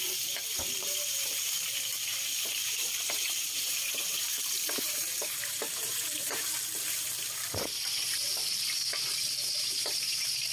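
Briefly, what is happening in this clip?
Pork pieces sizzling as they brown in hot oil in a metal wok, with a metal spatula scraping and clinking against the pan as they are stirred.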